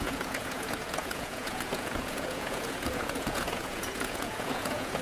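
Steady rain falling on a café window, many small drop ticks over an even hiss, with faint indistinct background chatter.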